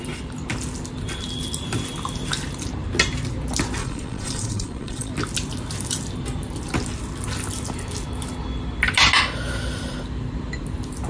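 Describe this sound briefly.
Close-up eating sounds: chewing and fingers squishing rice and dal on a steel plate.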